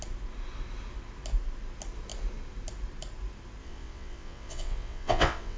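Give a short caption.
Computer mouse and keyboard clicks at a desk: scattered sharp clicks.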